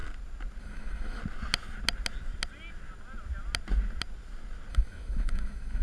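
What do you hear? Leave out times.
Wind buffeting an action camera's microphone, a gusting low rumble, with about a dozen irregular sharp clicks as a snowboarder shifts his board in deep snow.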